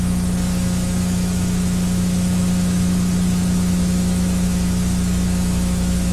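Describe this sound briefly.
Steady hiss with a low electrical hum and no other sound: the empty soundtrack noise of a transferred silent home movie.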